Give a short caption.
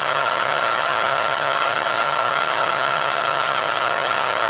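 Electric motor of a workshop machine tool winding up to speed.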